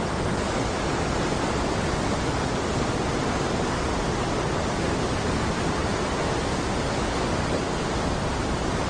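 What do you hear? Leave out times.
Fast river rapids rushing over boulders: a steady, unbroken noise of water.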